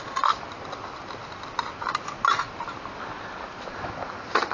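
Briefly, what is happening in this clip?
Small hand spade digging into hard, stony soil: a series of short, sharp scrapes and crunches as the blade is pushed and levered into the ground.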